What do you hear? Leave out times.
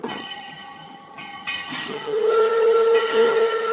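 Baldwin steam locomotive's whistle, one steady tone, blowing the grade-crossing signal of long, long, short, long, while the passenger cars roll by with clicking wheels over the rail joints. Later the whistle gives two more long blasts.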